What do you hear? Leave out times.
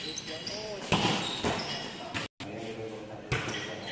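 A volleyball being struck by players' hands and forearms during a rally.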